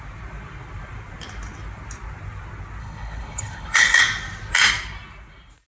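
Three sharp clinks of a utensil against a ceramic plate about four seconds in, the last a little apart from the first two, over a faint low hum.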